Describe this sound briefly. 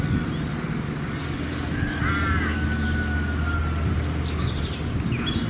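Large birds giving short series of harsh, repeated calls, with small songbirds chirping between them, over a low steady rumble.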